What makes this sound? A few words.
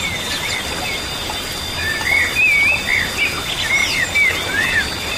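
bird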